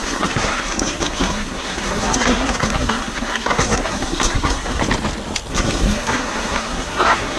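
Mountain bike riding fast down a rough trail: wind buffeting the microphone as a steady low rumble, over many sharp clicks and knocks as the tyres and frame rattle across dirt and rock.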